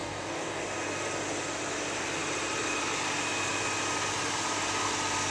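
The engine of an expedition buggy running slowly as the vehicle crawls forward over timber planks. It makes a steady hum that grows slightly louder as the buggy comes closer.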